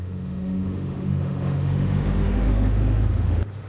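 A motor vehicle's engine rumbling close by on the street, growing louder through the middle, then cutting off suddenly near the end.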